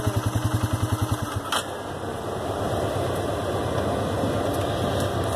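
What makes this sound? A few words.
ATV engine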